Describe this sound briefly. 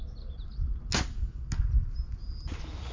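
A compound bow shot.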